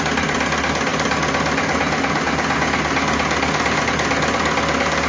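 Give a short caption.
Diesel injection pump test bench running steadily, driving a six-cylinder inline injection pump for a 6D16 engine during calibration.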